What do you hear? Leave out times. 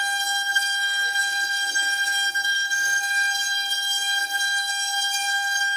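Eight-spindle CNC router engraving a wooden board: the spindles give a loud, steady high-pitched whine that holds one pitch throughout.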